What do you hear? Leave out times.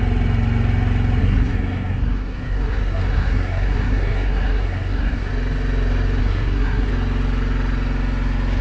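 Engine aboard an outrigger fishing boat running steadily.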